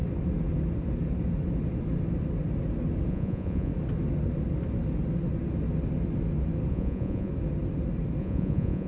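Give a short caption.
Airbus A320 cabin noise while the aircraft holds with its engines at idle, heard inside the cabin by the wing: a steady low drone with a constant hum.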